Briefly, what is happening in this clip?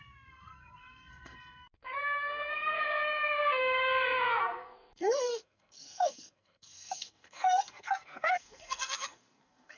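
A string of different animal calls one after another, with short gaps between, beginning with kitten meows falling in pitch.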